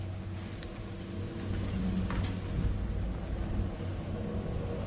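Chairlift machinery running as the chair nears the top terminal: a steady mechanical hum over a noisy rumble, with a short clack about two and a half seconds in.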